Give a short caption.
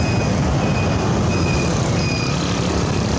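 Steady background noise of road traffic, a loud, even rumble and hiss.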